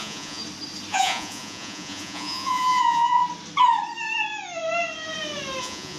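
A beagle yelping once, then whining: a held cry, then a long whine that slides steadily down in pitch over about two seconds.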